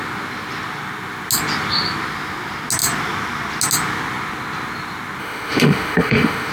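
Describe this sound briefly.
Computer mouse clicks, single and in quick pairs, over faint steady hiss.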